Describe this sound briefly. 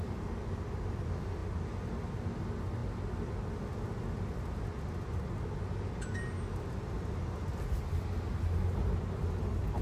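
Steady low rumble of a car driving at highway speed, heard inside the cabin: tyre and engine noise.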